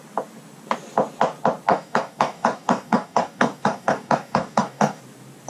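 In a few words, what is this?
scraping tool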